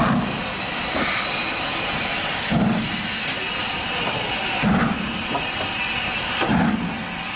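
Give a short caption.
LMS Stanier Black 5 4-6-0 steam locomotive working a train away from a standstill.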